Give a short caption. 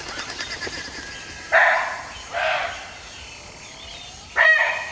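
Red deer stag roaring in the rut.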